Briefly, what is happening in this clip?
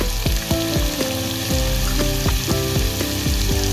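Chopped quail pieces sizzling in hot oil in a large steel wok while being stir-fried, with a metal spatula scraping and clicking against the pan many times.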